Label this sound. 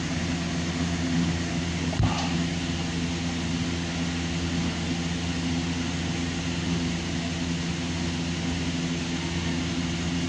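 keys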